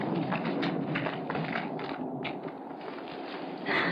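Footsteps of a group of people tramping through woodland undergrowth, with irregular crackles and snaps. A single louder snap or thump comes just before the end.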